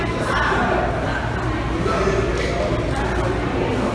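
Indistinct talking of several people in an indoor public hall, a steady background murmur with no clear words.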